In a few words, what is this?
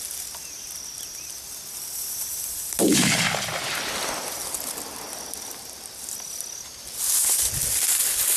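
firecracker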